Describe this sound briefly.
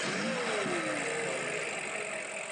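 BMW M5's 4.4-litre twin-turbo V8 flaring up sharply.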